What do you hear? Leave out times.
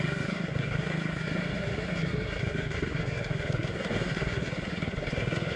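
A quarter midget race car's small single-cylinder engine running steadily, heard from on board.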